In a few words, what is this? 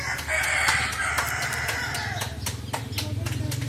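rooster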